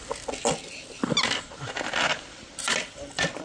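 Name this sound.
knocking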